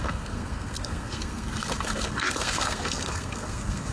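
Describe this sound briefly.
Domestic ducks quacking in short, scattered calls over a steady low rumble.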